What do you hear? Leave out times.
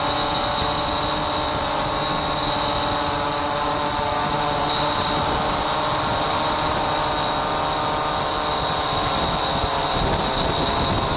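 Walkera Voyager 3 quadcopter's electric motors and propellers running in flight, picked up close by its onboard camera: a loud, steady whine of several tones whose pitch drifts slightly as the craft manoeuvres.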